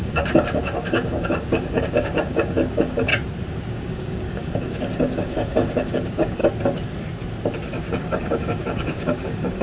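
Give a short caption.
Metal tool scraping the coating off a scratch-off lottery ticket.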